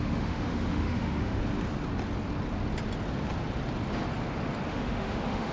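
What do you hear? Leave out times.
Steady urban traffic noise.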